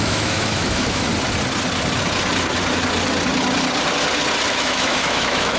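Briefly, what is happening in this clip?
Heavy tractor diesel engines running steadily.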